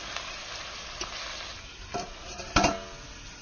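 Pork pieces and onions sizzling in a steel wok as a metal spatula stirs them, with a few sharp scraping clicks. About two and a half seconds in, a steel bowl set over the wok as a lid clangs once and rings briefly.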